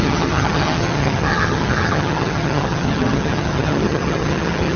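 Steady city street noise of passing traffic, with two short higher-pitched calls about one and a half and two seconds in.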